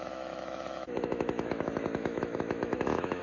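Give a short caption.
Old two-stroke chainsaws run one after another. The first is revved in sharp throttle blips and settles back to idle.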